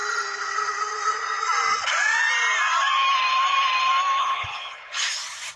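A man wheezing in long, drawn-out, high-pitched breaths, played as an asthma attack, with a short hiss near the end.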